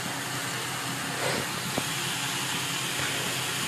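Masala with boiled eggs and potatoes sizzling steadily as it fries in an aluminium kadai, the spices being sautéed down before water is added. There is a faint click about two seconds in.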